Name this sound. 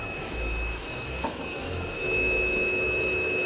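motor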